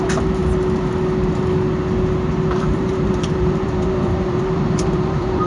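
Steady cabin noise of a jet airliner taxiing: a low rumble from the engines and rolling wheels, with a constant hum. A few faint ticks sound over it.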